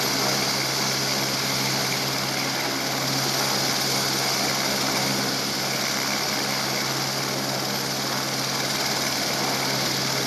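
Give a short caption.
Helicopter running on the ground with its rotor turning: a loud, steady drone with a low hum that does not change.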